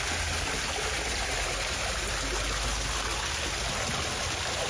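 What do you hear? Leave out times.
Steady rushing of running water, with a low rumble underneath.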